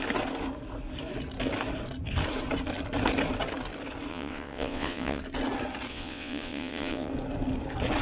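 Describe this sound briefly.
Mountain bike rolling fast down a dirt singletrack: tyres crunching over the dirt, with frequent knocks and rattles from the bike as it hits bumps and rocks, and a steady buzz from the coasting rear hub. Low wind rumble on the handlebar-mounted camera's microphone.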